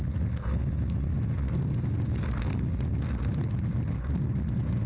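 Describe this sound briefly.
Longboard wheels rolling on asphalt, heard right beside the wheels: a loud, steady rumble.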